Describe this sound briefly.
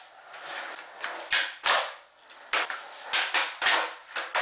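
Skateboard rolling across a floor, with repeated sharp clacks from the tail popping and the board and wheels slapping down as flatground flip tricks are tried, ringing in a small room.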